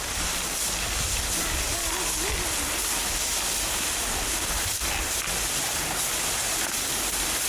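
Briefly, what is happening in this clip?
Steady outdoor ambience at a rural threshing floor: an even high hiss with a low rumble beneath, faint voices and a few small clicks.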